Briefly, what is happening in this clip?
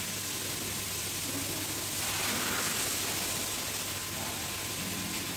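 Pressure washer at work in a car-wash bay: a steady hiss of water spray over the constant hum of the washer machinery.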